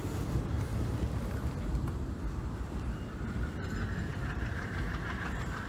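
Freight train of flat cars and a tank car rolling along the track, a steady low rumble of wheels on rail. A click comes about three and a half seconds in, and after it a higher hiss joins the rumble.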